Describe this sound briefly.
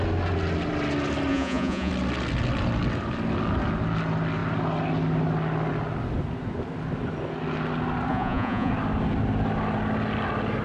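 Supermarine Spitfire flying overhead, its V12 piston engine and propeller running continuously, the engine note falling and rising in pitch as the aircraft passes and turns.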